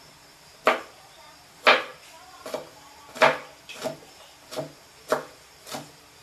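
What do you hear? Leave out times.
Chef's knife chopping garlic and ginger on a plastic cutting board.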